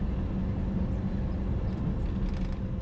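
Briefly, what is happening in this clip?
Steady engine and road rumble of a semi-truck heard from inside its cab while driving, with a constant low hum and a few faint ticks.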